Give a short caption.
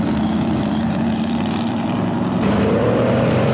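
Lifted Chevy Suburban mud truck's engine running steadily as it wades through deep mud and water.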